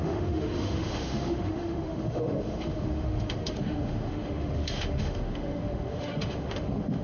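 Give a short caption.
Inside a limited express train car.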